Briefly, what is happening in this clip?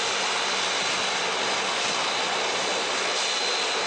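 De Havilland Canada Dash 8 Q400's twin Pratt & Whitney PW150A turboprop engines running as the airliner taxis and turns onto its parking stand.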